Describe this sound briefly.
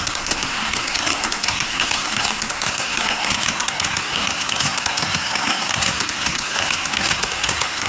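HO-scale model E5 series Shinkansen running across a model truss bridge on KATO Unitrack: a rapid, uneven clatter of wheels clicking over the track joints.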